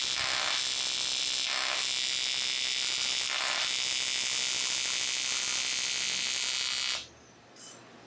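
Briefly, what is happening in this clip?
TIG welding arc on an aluminium air-conditioning tube at about 40 amps.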